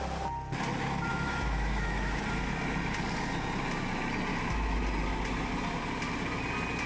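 Diesel engines of road-paving machinery running, led by a tandem steel-drum road roller compacting fresh asphalt; a deep low rumble swells a couple of times. The sound drops out briefly just before half a second in.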